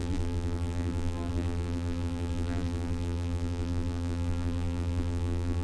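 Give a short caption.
Double-decker bus engine idling with a steady low hum, heard from the top deck while the bus stands still.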